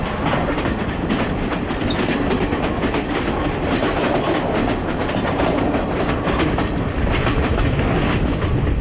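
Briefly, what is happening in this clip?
Sri Lanka Railways passenger train running along the track, a continuous rumble with its wheels clicking over the rail joints.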